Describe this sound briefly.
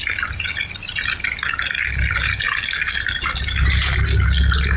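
Chicken pieces deep-frying in hot oil in an iron kadai, the oil sizzling and crackling steadily over a low rumble.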